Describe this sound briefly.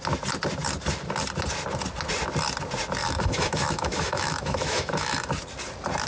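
Engine cover being fitted back into place by hand: irregular scraping and rubbing against its mounts, with many small clicks and knocks.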